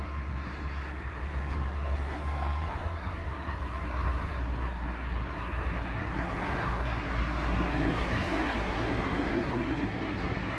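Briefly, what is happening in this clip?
Steady outdoor background noise with a strong low rumble, typical of road traffic going by.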